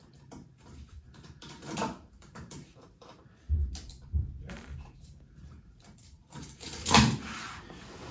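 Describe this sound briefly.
Intermittent clicks, taps and knocks of hand work on electrical fittings and tools, as a towel rail's heating-element cable is disconnected from its wall box.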